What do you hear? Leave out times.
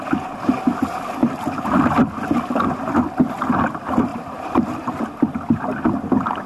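Rushing, churning whitewater of a small rapid around a kayak, with constant close splashing against the boat.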